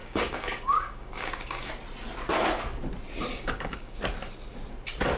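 Hands rummaging in a cardboard box of tackle packages: scattered knocks and light rustles of packaging being handled, the loudest knock about two and a half seconds in.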